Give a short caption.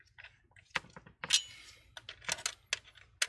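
Irregular clicks, taps and rustling of a gloved hand handling cables and parts inside a computer case, plastic and metal knocking as power cables are pushed into place.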